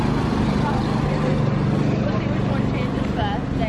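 Street traffic at a city intersection: a vehicle's engine running steadily as cars drive through the crossing, swelling in the middle. Brief voices are heard near the end.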